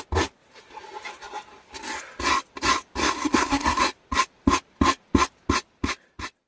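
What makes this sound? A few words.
brush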